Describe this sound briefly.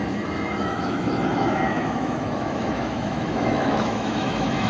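Airplane approaching overhead: a steady engine rumble that grows louder as it comes nearer.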